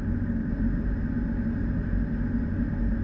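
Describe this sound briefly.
Cessna 208B Caravan's single turboprop engine and propeller droning steadily in flight, heard inside the cockpit.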